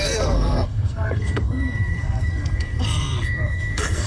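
Low, steady road and engine rumble inside a moving car's cabin, with people's voices over it. A thin, steady high tone runs from about one and a half seconds in.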